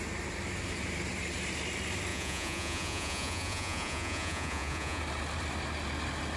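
A large coach bus drives slowly past at close range and pulls away, its diesel engine running with a low, steady note.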